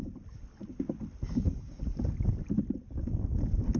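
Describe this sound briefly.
Wind buffeting an action camera's microphone on a kayak: a low, rumbling rush that rises and falls unevenly.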